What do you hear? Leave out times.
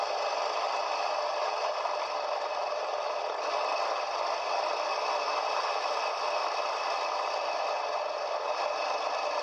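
Quad bike (ATV) running steadily, with a constant rattle and clatter of the machine.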